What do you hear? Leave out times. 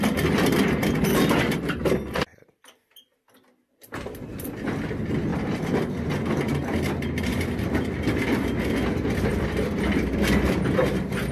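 Vintage Mancha battery-electric mine locomotive running along the underground track: a steady rumble and clatter of its steel wheels on the rails, with small clicks throughout.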